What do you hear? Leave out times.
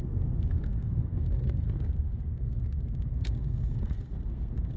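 A car being driven on the road, heard from inside the cabin: a steady low rumble of tyre and engine noise, with scattered light clicks now and then.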